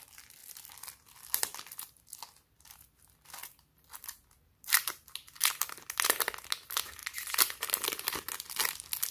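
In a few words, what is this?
slime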